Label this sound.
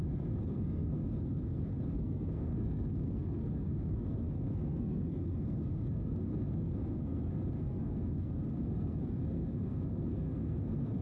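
jet engine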